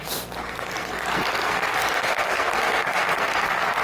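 An audience clapping, building up over the first couple of seconds and then holding steady.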